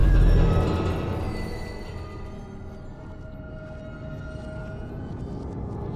Sound effects > Other
Effects recorded from the field.